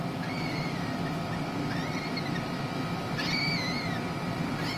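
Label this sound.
cockatiel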